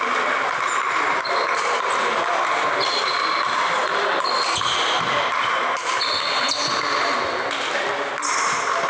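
Table tennis ball clicking on sandpaper bats and bouncing on the table in a rally, with a string of sharp, irregular clicks and short high pings over hall noise.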